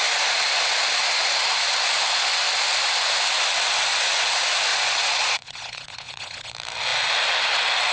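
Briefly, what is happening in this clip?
FM radio static from an E388 bird-call speaker's built-in radio: a loud, steady hiss between stations. It drops out briefly a couple of times and shifts a little later on as the tuning frequency changes.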